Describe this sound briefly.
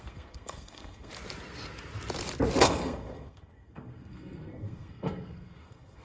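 Footsteps and clothing or bag rustle.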